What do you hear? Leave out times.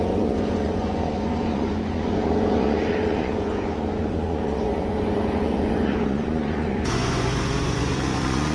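Carrera 180 floatplane's engine and propeller running at high power during a takeoff run on the water.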